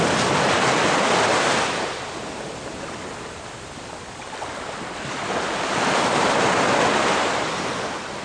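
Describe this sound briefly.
Ocean surf.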